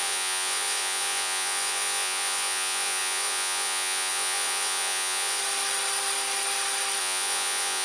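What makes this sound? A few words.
die grinder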